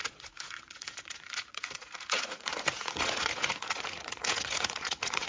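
Crinkling and rustling of a metallic plastic pouch with a clear window as it is handled and pulled open: a dense run of small crackles that gets louder about two seconds in.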